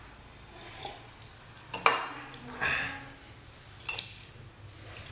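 Cups, a small bowl and a saucer clinking and knocking as they are handled and set down on a glass tabletop: several short, sharp clinks spread out, the loudest a little after one and a half seconds in.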